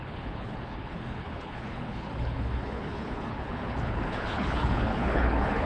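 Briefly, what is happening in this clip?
Road traffic.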